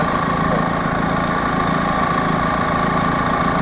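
AŽD 71 level-crossing warning signal's classic electric bell ringing steadily while the barriers are down, with a waiting car's engine idling underneath.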